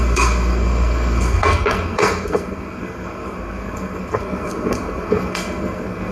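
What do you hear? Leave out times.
Kitchen handling sounds: a sharp clink.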